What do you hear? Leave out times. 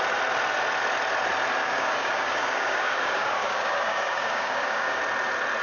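2009 BMW 323i's 2.5-litre inline-six engine idling steadily, heard up close under the open hood.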